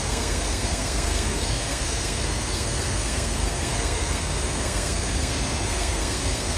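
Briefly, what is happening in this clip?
Steady hiss of falling rain with a low rumble underneath and faint scattered ticks.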